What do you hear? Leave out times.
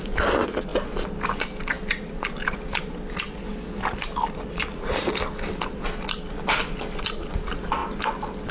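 Close-miked eating of marinated shellfish: chewing and biting with many irregular sharp clicks and crunches of shell and flesh.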